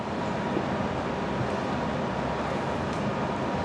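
Steady background noise: an even hiss with a low hum, with a few faint clicks from typing on a laptop keyboard.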